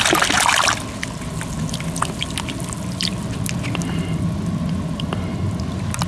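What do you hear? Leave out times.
A hand splashing and sloshing in a shallow muddy puddle while fishing out a small stone.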